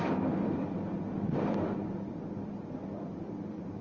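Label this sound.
machine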